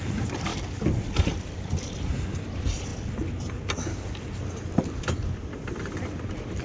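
Steady low rumble of wind on the microphone and water around a fishing boat, with a few sharp knocks and clicks, the loudest about a second in.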